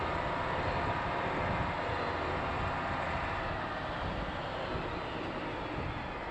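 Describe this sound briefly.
Heavy truck on the move: the engine running under continuous road noise.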